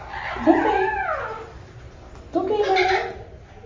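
A parrot, held wrapped in a towel while it is given a vaccine injection, making two rising-and-falling calls: a longer one about half a second in and a shorter one about three seconds in.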